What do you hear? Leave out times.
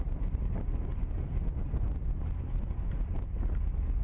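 Wind buffeting the camera microphone: a loud, steady, fluctuating low rumble with no clear pitch.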